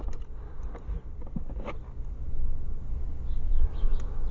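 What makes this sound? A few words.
cordless drill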